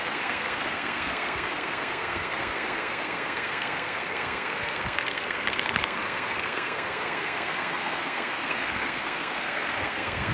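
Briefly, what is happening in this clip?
Steady, even rush of floodwater, with rain falling.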